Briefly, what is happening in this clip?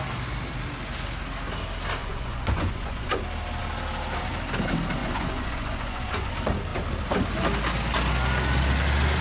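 Hino side-loader garbage truck's diesel engine running and revving up and down as its side arm lifts and empties a wheelie bin, with several sharp clunks from the bin and arm.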